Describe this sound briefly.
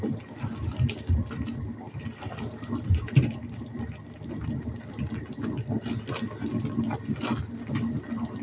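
Wooden spatula stirring and turning crumpet pieces through a thick, wet tomato masala in a non-stick pan.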